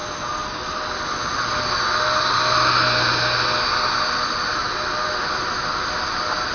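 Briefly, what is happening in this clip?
Small electric RC helicopter, a Blade 130 X, flying close.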